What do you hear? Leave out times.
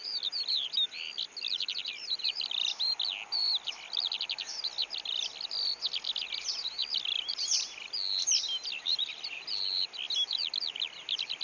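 Steady high-pitched insect chorus in the grass, with busy, continuous twittering birdsong of quick rising and falling notes layered over it.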